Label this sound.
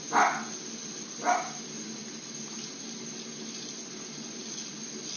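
dog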